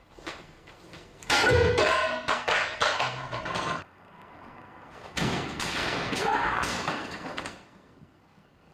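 Japanese sword test cutting: a sharp cut about a second in, followed by cut target pieces clattering and knocking on a wooden floor for a couple of seconds. A second loud stretch of clatter comes about five seconds in.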